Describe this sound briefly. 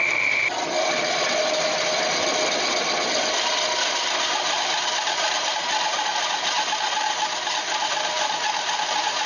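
A few scattered knocks and clicks.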